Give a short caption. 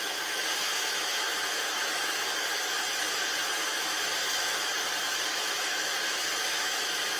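Steady hiss of a handheld gas torch's flame burning while an O1 tool-steel blade is heated in it for hardening.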